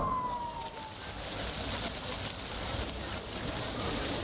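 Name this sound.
siren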